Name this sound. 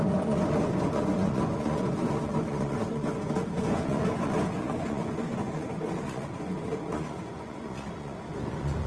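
potato peeler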